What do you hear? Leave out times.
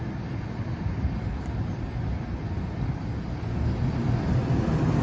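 Hyster H120-6 heavy forklift's diesel engine idling steadily.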